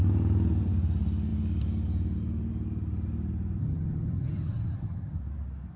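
An engine running with a low, fast-pulsing rumble that sets in suddenly and fades away about four and a half seconds in.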